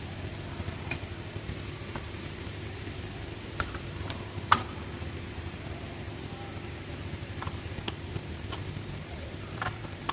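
Scattered sharp metal clicks and taps of a wrench and the oil filter housing cap being handled and fitted under a car, the loudest about four and a half seconds in, over a steady low hum.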